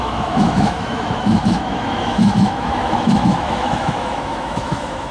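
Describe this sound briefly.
GVB S1/S2 metro train pulling away.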